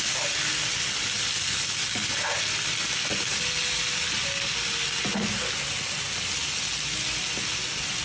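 Pumpkin cubes sizzling in hot oil in a frying pan while a wooden spatula stirs them, with a few scrapes and knocks of the spatula against the pan, the loudest about five seconds in.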